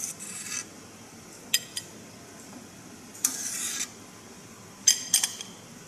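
A fine-mesh skimmer scraping and clinking against the side of an aluminium pan in several short strokes as scum is skimmed off simmering bonito and mackerel dashi.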